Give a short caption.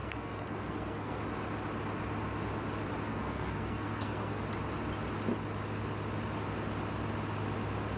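Heavy diesel engines running steadily at idle.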